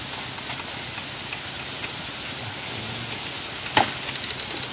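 Steady, even hiss of outdoor background noise, with one sharp click about four seconds in.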